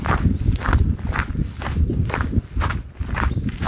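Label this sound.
footsteps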